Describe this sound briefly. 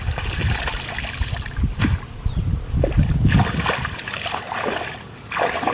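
Irregular splashing and sloshing of shallow water and mud, with rustling of rice plants and grass being handled.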